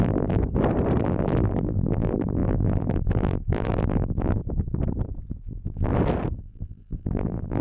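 Wind buffeting the camera microphone in irregular gusts, a loud rumbling rush that eases off briefly near the end.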